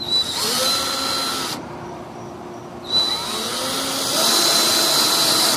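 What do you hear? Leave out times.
Power drill turning a 2.5-inch hole saw in several short runs that start and stop, its whine rising as the motor spins up each time.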